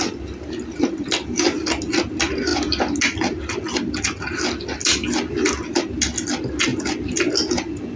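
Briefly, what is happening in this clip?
Close-up chewing and crunching of crisp green mango slices.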